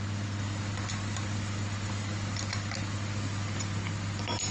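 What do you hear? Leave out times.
Light metal clicks of a hex key working the blade-clamp bolts on an electric hand planer's cutter drum.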